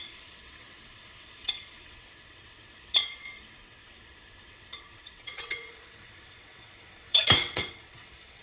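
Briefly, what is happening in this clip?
Metal spatula and spoon clinking and scraping against a steel pan while stir-frying sticky rice.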